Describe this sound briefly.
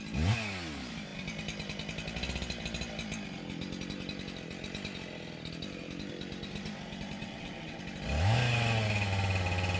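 A small handheld two-stroke power tool engine idling.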